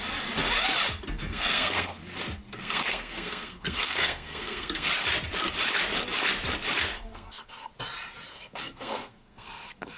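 Marker scratching across cardboard in a run of short, quick rasping strokes as lettering is drawn. The strokes thin out and grow fainter over the last couple of seconds.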